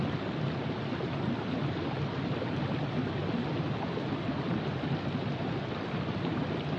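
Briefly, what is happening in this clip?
The Virgin River flowing: a steady, even rush of moving water.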